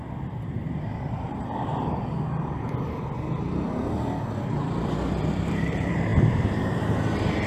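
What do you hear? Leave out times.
Wind rumbling on a handheld gimbal camera's microphone while cycling, over the sound of cars and motor scooters on the road alongside.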